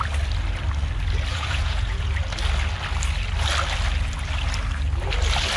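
Wind rumbling on the microphone over shallow seawater lapping and trickling at the edge of a seaweed-covered shore. The small splashes and crackles come more thickly from about three and a half seconds in.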